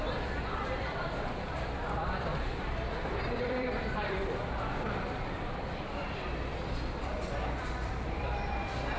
Luodong Station, Yilan County - Station hall
in the Station hall, Tourist
Luodong Township, Yilan County, Taiwan, 28 July 2014